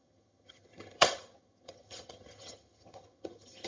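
Tabletop paper trimmer cutting a sheet of patterned paper. There is one sharp click about a second in, then several short, soft scraping and rustling sounds as the blade and paper are worked.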